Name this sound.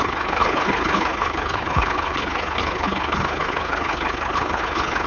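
tractor engine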